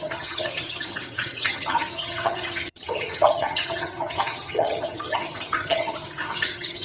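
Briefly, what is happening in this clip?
Running water splashing and trickling steadily, like a babbling stream.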